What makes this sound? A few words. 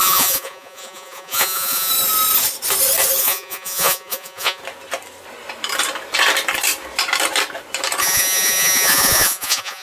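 electric screwdriver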